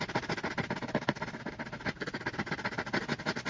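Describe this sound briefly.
A lottery scratch ticket being scratched off, the coating scraped away in quick back-and-forth strokes, in long runs broken by a few short pauses.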